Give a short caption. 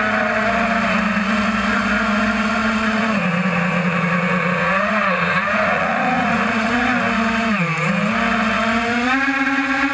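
Multirotor drone's electric motors and propellers whining steadily.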